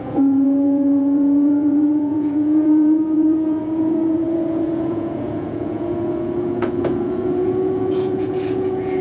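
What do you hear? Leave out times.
Traction motors of a Hitachi-built Class 385 electric multiple unit whining as the train accelerates, heard from inside the carriage.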